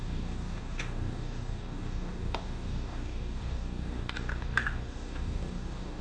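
Light, scattered clicks and taps of a metal points cover being fitted by hand onto a Briggs and Stratton small engine's crankcase, with a small cluster of clicks about four and a half seconds in, over a steady low hum.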